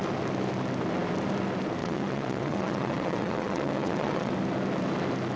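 Steady drone of propeller aircraft engines: an even rushing noise over a low hum.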